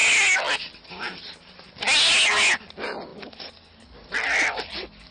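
Two cats fighting, screeching in loud bursts: one long screech at the start, another about two seconds in, and a shorter, weaker one near the end.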